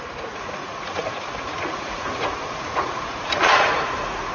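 Machinery of an automated warehouse running with a steady mechanical hum and scattered light ticks, and one sharp clank with a short ring about three-quarters of the way through.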